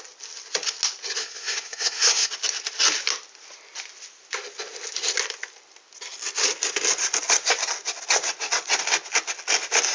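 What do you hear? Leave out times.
Cardboard parcel being opened by hand.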